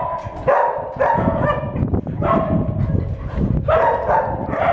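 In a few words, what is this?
dog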